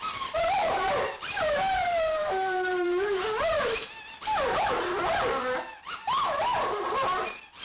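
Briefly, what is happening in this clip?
Weimaraner howling in a string of high, wavering calls, the pitch gliding up and down.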